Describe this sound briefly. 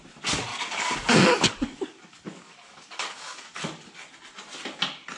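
Handling noises of clinks, taps and knocks as an LED Edison bulb is screwed into a metal barn-light shade.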